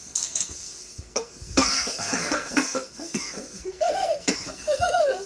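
Young man coughing and sputtering in a series of harsh bursts, choking on a mouthful of dry ground cinnamon, with a few strained, high-pitched gasps in the second half.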